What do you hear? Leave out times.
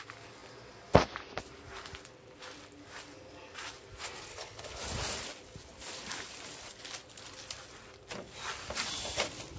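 Handling of a folding aluminium picnic table's metal frame: scattered clicks and knocks from its legs and braces, with shuffling noises between them.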